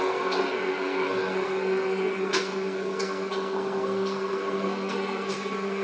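Seibu 2000 series electric commuter train running at a steady speed, heard from inside the car: a constant low hum with running noise, and a few sharp clicks at irregular intervals from the wheels passing over rail joints.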